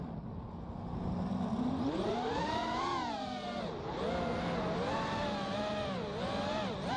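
Brushless motors of a 5-inch FPV racing quadcopter (EMAX RedBottom 2300kv with DAL 5040 three-blade props) whining, heard from its onboard camera. The pitch slides up and down with the throttle: it dips at the start, climbs to a high peak about two and a half seconds in, drops, then wavers quickly near the end.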